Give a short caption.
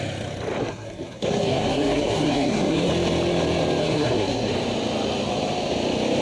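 Several ATV (quad bike) engines running and revving as the quads pull off along a road.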